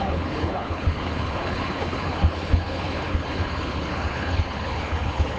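Steady running noise of CNC workshop machinery, a continuous mechanical hum and hiss, with a few short low knocks.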